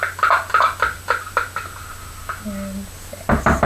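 A teaspoon tapping and scraping against the rim of a container as face cream is knocked off it: a quick run of light taps for about two seconds, then a few heavier knocks near the end. A short vocal sound comes in between.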